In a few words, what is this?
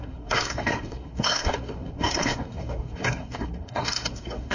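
ratchet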